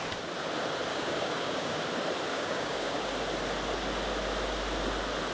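Small mountain stream rushing steadily over rocks and a little cascade into a pool. A low rumble joins about halfway through.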